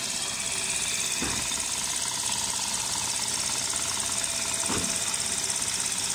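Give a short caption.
Richpeace computerized quilting machine running continuously as it sews a zigzag pattern: a steady mechanical whir from the sewing head and frame drive.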